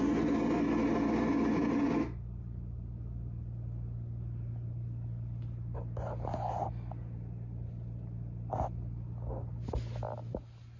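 A loud, steady rushing noise that cuts off abruptly about two seconds in, leaving a quiet room with a low steady hum. A few faint soft sounds follow, then three sharp clicks near the end.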